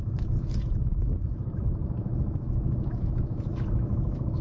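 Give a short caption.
Outrigger fishing boat's engine running steadily: a loud, low drone, with a few short sharp noises on top as a skipjack tuna is hauled in over the bow.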